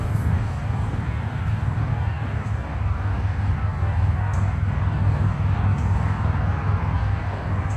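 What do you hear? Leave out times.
Brief high bird chirps at irregular intervals over a steady low rumble.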